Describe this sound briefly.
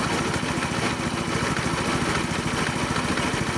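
Chinese scooter's engine idling steadily with an even, unbroken beat.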